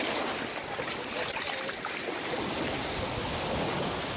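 Wind blowing across the microphone, mixed with small surf washing onto a sandy beach.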